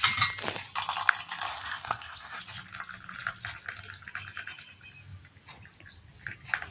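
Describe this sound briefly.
Milky pink tea (Kashmiri chai) poured from a glass teapot into a glass cup, a steady stream splashing as the cup fills, with a few light clicks of glassware around it.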